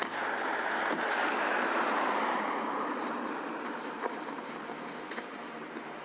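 Car doors being shut: a sharp knock under half a second in, then fainter knocks later. Under them runs a rushing noise that swells about one and a half seconds in and slowly fades.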